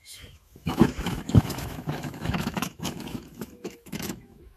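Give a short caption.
Close handling noise.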